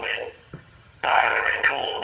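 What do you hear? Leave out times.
Speech only: a man talking in phrases with short pauses over a telephone line.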